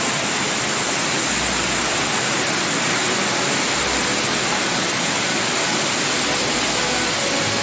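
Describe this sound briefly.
Swollen mountain stream rushing through a narrow gorge, its whitewater close by.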